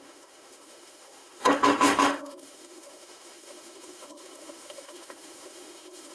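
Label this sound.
stirring pot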